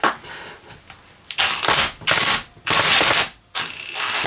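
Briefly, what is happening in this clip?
Milwaukee M18 cordless impact driver hammering as it backs screws out of a cabinet's trim. It comes in several short, rattling bursts.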